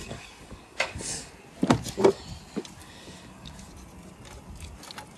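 Wind buffeting the microphone, with a few sharp knocks and clatters of firewood sticks being pushed into a wood-fired chulha, the loudest in a cluster about halfway through.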